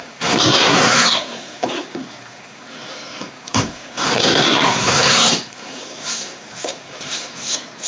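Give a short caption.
A Lie-Nielsen No. 66 beading tool scraping along a strip of hard maple as it cuts reeds.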